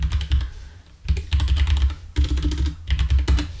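Typing on a computer keyboard: a quick, irregular run of keystrokes as a line of code is entered.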